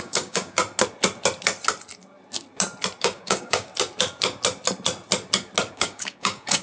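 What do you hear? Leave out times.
Wire whisk mashing hard-boiled eggs in a stainless steel bowl.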